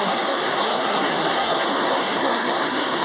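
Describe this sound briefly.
Small jet engine on a test rig running with a steady high whine.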